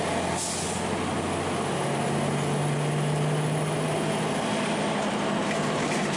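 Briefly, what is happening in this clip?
2002 Blue Bird CS transit bus under way, its Cummins ISC diesel and Allison B400R automatic transmission running with a hum that rises and falls in pitch.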